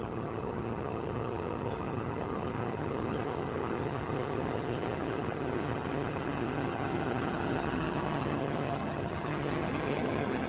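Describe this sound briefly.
DR1A diesel multiple unit passing close by.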